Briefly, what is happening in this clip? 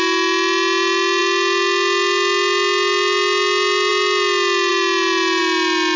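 Japanese civil-protection air-raid siren, the warning tone for an armed attack.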